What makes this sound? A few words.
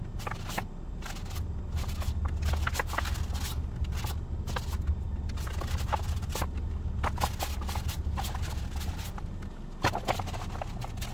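food handling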